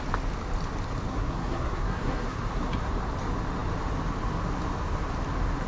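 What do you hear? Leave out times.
Steady road and engine noise heard from inside a moving car, with tyres on a wet road.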